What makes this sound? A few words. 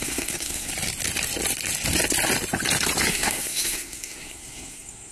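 handling noise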